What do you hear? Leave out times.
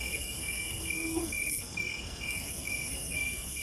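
Chorus of night-singing insects: crickets trilling. A steady, quickly pulsing trill holds one pitch.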